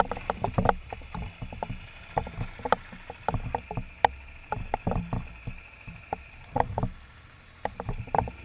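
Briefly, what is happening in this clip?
BMW adventure motorcycle running at low speed up a rocky dirt track, its engine a low rumble under frequent knocks and rattles as the bike jolts over rocks.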